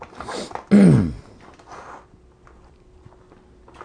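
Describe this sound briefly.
Plastic spoon stirring rehydrated freeze-dried scrambled eggs inside a foil pouch.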